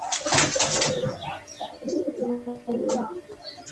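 Doves cooing, with low repeated notes and other irregular outdoor sounds.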